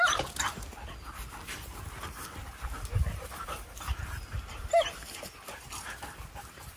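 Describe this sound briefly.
Dogs yipping in play.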